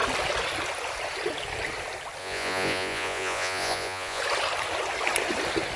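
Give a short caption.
Sea waves washing in over the shore.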